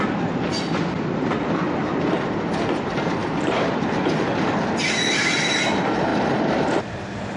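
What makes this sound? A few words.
diesel locomotive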